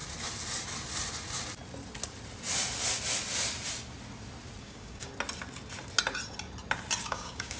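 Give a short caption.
Cooking sounds at a gas stove.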